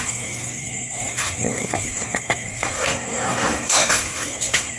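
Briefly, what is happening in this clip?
Scattered footsteps and light knocks on dirt ground.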